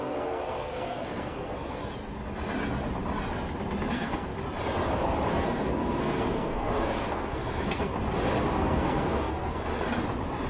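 Passenger train passing close by: a steady rumble of wheels on rails with a regular clickety-clack, loudest in the middle and fading near the end. A brief falling tone sounds at the very start.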